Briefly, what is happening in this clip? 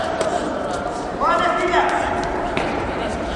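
Men's voices calling out during a boxing bout, echoing in a large hall, with a few short thuds from the ring.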